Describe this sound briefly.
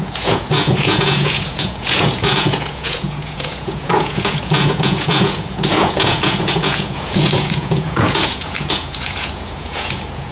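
Thin boning knife cutting along a seam in a beef chuck while the meat is peeled back by hand on a plastic cutting board: irregular small clicks, taps and scrapes.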